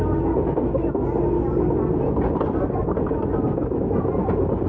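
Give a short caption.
Shizuoka Railway 1000 series resistance-controlled electric train running, heard from inside the car: a steady rumble of wheels on rail with a faint humming tone from the running gear.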